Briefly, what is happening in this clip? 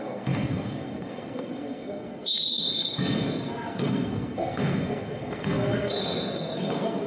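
Basketball bouncing on a hardwood gym floor, mixed with scattered voices, all echoing in a large gym.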